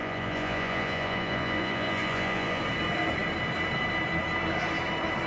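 Intermodal freight train's wagons, loaded with semi-trailers, rolling past at speed: a steady rush and rumble of wheels on rail, with a faint steady high whine over it.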